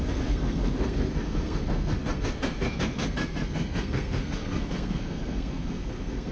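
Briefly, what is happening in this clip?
Empty steel coal hopper cars rolling past with a steady rumble, their wheels clicking rhythmically over the rail joints.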